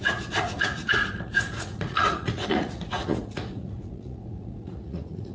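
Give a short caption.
Sandpaper rubbed by hand over a painted MDF frame in irregular scratchy strokes, distressing the paint for a worn shabby-chic look.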